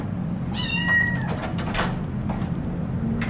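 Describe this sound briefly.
Kitten meowing.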